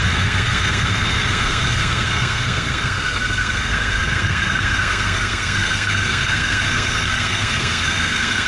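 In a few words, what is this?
motorcycle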